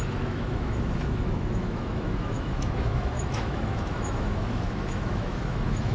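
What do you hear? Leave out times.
City street traffic: a steady rumble of cars and engines on the road alongside.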